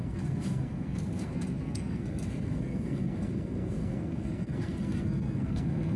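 Steady low rumble of a metal shopping cart being pushed across a store floor.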